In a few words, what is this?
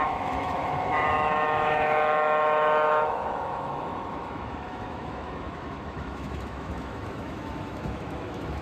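model train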